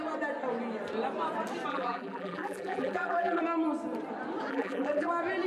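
Several people talking at once: overlapping chatter of voices in a large hall.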